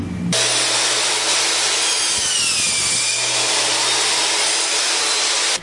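Porter-Cable miter saw running and cutting the end off a cellular shade, headrail and bottom rail together. It starts abruptly about half a second in and runs steadily, with a whine that drops in pitch partway through.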